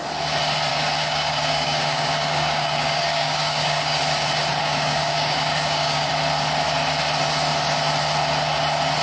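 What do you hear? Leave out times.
Small MASTER DSM55 rice combine harvester running steadily while it cuts and threshes rice, a constant engine and machinery hum with a few held tones.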